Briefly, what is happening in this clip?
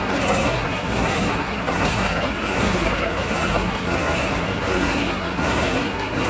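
Ford 3600 tractor's three-cylinder diesel engine running loudly, with an even, regular pulse.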